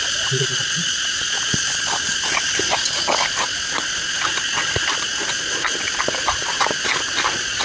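Steady forest insect chorus, a shrill buzzing held at several high pitches at once. Scattered short clicks and ticks start about one and a half seconds in, and a brief high chirping comes near the end.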